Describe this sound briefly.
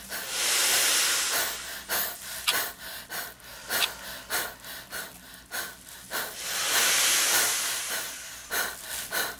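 A person inflating a large thin plastic bag by mouth.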